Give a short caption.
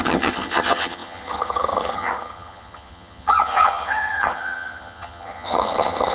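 Animals howling, several long falling howls overlapping one another, mixed with a stretch of dense scratching and scraping, the sound of digging at a wall.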